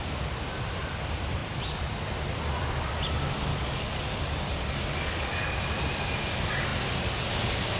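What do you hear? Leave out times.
Woodland ambience: a steady hiss over a fluctuating low rumble.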